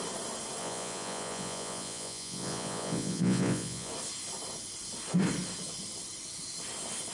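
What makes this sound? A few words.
hammer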